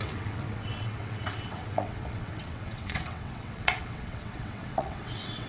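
Raw chicken pieces being scraped with a wooden spatula out of an aluminium bowl into a frying pan: soft wet squishes and about half a dozen light knocks of the spatula against the bowl and pan, over a steady low hum.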